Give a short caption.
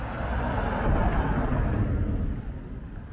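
A car driving past close by.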